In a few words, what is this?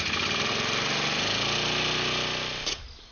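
lawn mower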